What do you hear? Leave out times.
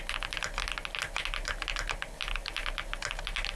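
Continuous fast typing on a Wuque Studio Freya Ultra custom mechanical keyboard with factory-lubed Chaosera Cupid linear switches, GMK Tenshi keycaps and a spring- and gasket-mounted plate. It makes a dense, steady stream of crisp keystrokes with no pauses.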